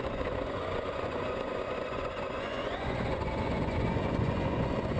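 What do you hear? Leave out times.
Traxxas E-Maxx electric RC monster truck's motors whining, the pitch rising and falling repeatedly with the throttle, over a rough rumbling noise. Heard from a camera riding on the truck itself.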